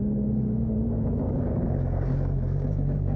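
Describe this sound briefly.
Triumph TR7 V8 rally car's V8 engine running hard, its pitch rising and falling with throttle and gear changes as it passes.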